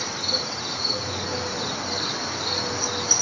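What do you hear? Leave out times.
Insect chirping steadily at a high pitch, in rapid even pulses.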